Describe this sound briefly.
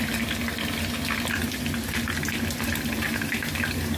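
Breaded chicken fillets shallow-frying in hot oil in a pan: a steady sizzle full of small crackles and pops, over a steady low hum.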